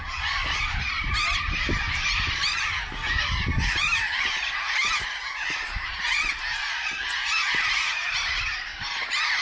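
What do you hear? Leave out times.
A flock of birds calling without a break, many short calls overlapping.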